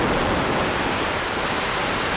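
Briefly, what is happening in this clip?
Steady rush of wind noise on an onboard camera riding a large-scale model biplane in flight, with a faint steady tone underneath.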